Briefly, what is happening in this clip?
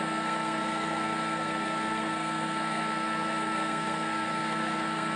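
Tidalforce S-750 electric front hub motor spinning up unloaded, with no rim fitted, in turbo mode.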